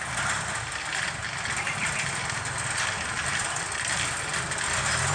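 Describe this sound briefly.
Engine of a tracked rice harvester running steadily while it works to pull a bogged combine out of deep mud.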